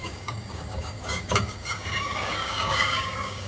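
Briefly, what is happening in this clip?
A spatula or other utensil scraping and rubbing against a frying pan under a thin pancake, loosening it to flip.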